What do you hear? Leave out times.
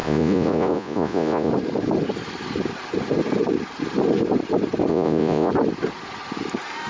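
Muffled, indistinct talking in choppy bursts for most of the time, ending in a laugh.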